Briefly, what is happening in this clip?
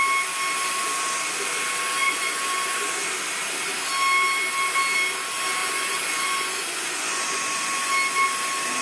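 CNC router spindle carving a relief pattern into a wooden panel: a steady high-pitched whine with hissing cutting noise.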